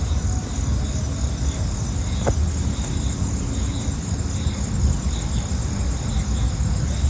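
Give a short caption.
Evening insect chorus.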